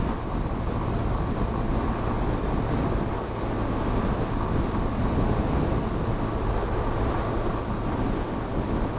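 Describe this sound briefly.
Yamaha Fazer 250's single-cylinder engine running steadily at highway cruising speed, mixed with wind rushing over the microphone.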